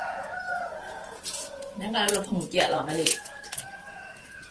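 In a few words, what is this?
rooster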